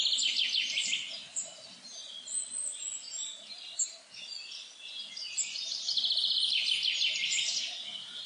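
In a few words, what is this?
songbird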